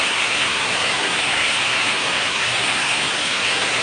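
Steady background hiss during a pause in talking, even throughout with no other events.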